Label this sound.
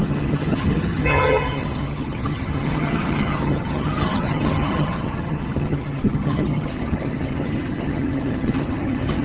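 motorbike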